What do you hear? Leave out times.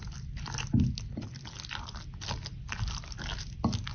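Fork mixing grated cabbage and carrot with flour in a glass bowl: irregular wet crunching and scraping, with a few louder knocks of the fork against the glass.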